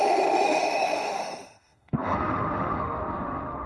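Darth Vader-style mechanical respirator breathing: a hissing inhale of under two seconds, then a short pause and a longer, lower exhale.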